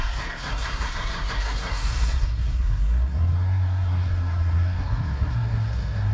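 A 1993 Ford F-150's 300 cubic-inch (4.9 L) inline-six starting up after sitting for a couple of days. It runs loud and busy at first, then about three seconds in it settles into a steady, smooth idle.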